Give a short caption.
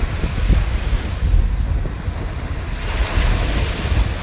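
Wind buffeting the microphone over small waves breaking on a beach.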